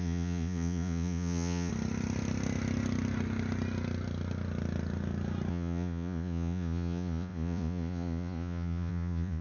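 Small vehicle engine running at a steady cruising speed under way, a steady low drone with no clear revving.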